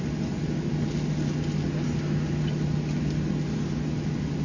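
Steady cabin drone of a Boeing 737-700 on the ground with its CFM56-7B engines running, heard from a window seat over the wing: a constant low hum under an even rush of air noise.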